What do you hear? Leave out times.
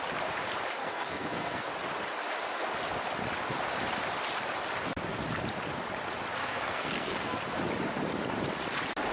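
Fast-flowing river rushing steadily.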